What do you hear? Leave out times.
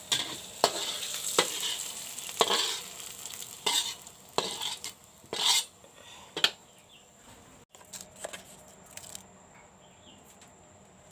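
Stone pestle scraping and knocking in a wet stone mortar (Indonesian cobek and ulekan).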